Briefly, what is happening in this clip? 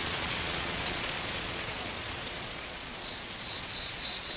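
Steady rain falling, slowly fading out.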